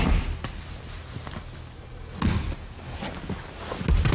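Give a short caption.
Bodies and hands thudding onto a padded gym mat as two people grapple, with scuffing in between.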